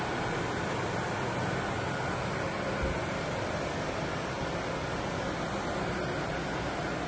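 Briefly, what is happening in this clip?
Steam boiler's forced-draft gas burner running.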